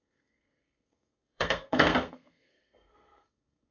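A short clatter of hard objects about one and a half seconds in, two knocks close together, then faint handling sounds.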